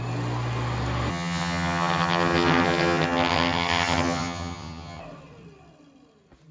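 Treadmill DC motor and flywheel running at full speed and growing louder, then dynamically braked through a 600-watt braking resistor bank: the running noise falls in pitch and fades to a stop over about two seconds.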